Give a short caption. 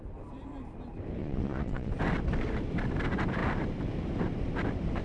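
Airflow of a paraglider in flight rushing over the camera's microphone, a continuous buffeting roar.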